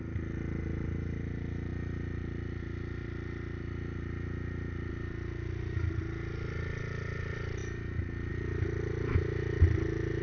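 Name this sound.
pit bike engine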